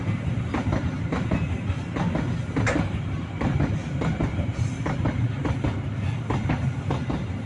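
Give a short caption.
Freight train of open hopper wagons rolling past close by: a steady rumble with a dense clickety-clack of wheels over the rail joints.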